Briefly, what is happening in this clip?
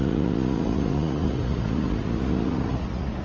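City street traffic: motor vehicle engines running and passing.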